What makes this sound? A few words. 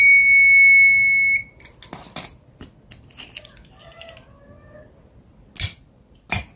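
buzzer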